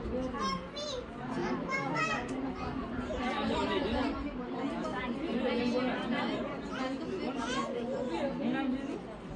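Many people chattering at once, overlapping voices that are mostly women's, with children's voices among them.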